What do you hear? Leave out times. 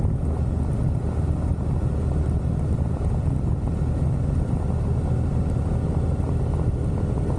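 Motorcycle engine running steadily under way, mixed with heavy wind rush on the camera's microphone.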